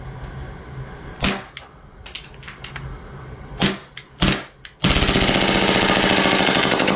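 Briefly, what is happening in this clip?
Elite Force Glock 18C gas airsoft pistol firing.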